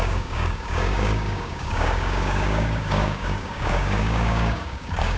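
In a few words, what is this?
truck engine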